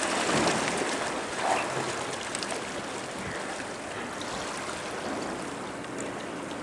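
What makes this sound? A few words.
water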